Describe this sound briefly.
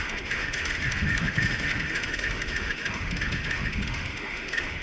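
Penn spinning reel being cranked, a steady fast-ticking whir of its gears and line.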